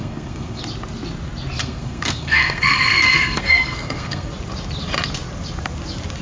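A rooster crowing once, about two and a half seconds in, for roughly a second and a half. Scattered light metallic clinks come from a spoon and the lids on an aluminium multi-cup pancake pan.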